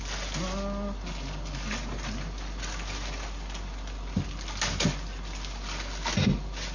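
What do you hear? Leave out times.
Metal parts of a Jolly Jumper baby jumper, its tube frame, spring and chain, clinking and knocking as they are handled and fitted together. Scattered sharp clinks.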